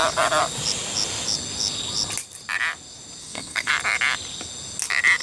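Insects chirping in a steady rhythm, about three high chirps a second, with croaking calls near the start and again in the second half. Two sharp clicks come about two and a half and five seconds in.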